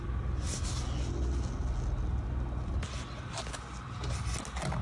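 A cardboard template handled against a van's steel sill, giving a few light taps and scrapes near the end over a steady low rumble.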